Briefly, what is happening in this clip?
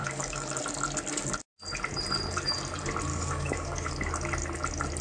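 Water running and splashing.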